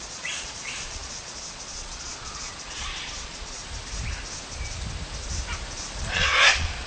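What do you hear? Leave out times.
Steady, even chirring of insects, with a few short bird chirps.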